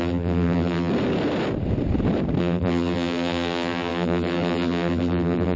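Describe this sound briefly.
Freefall wind buffeting a skydiver's helmet-mounted camera microphone: a loud, steady rush of wind, heaviest in the low end.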